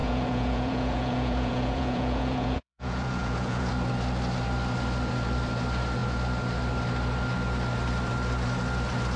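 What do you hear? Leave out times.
Farm tractors running steadily under PTO load as a Badger forage box unloads chopped corn silage into a silage blower, with a steady mechanical hum.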